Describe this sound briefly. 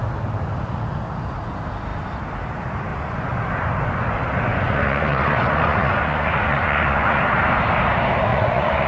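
Boeing 737 airliner's twin jet engines on approach to land.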